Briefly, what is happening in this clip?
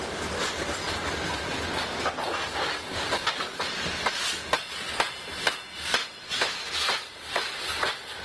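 Freight train of covered grain hopper wagons rolling past at close range: a steady rumble and rattle of wagons and wheels.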